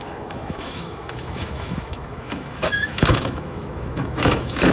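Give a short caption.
A few sharp knocks and clacks.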